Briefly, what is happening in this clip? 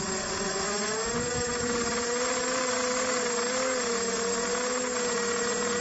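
Quadcopter's electric motors and propellers whirring in flight, heard from a camera on the frame, with a constant hiss over them. The pitch wavers up and down as the throttle changes.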